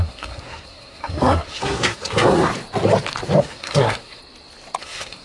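A creature growling and snarling in a run of short, rough bursts, about six in quick succession from about a second in, after a low thump at the start.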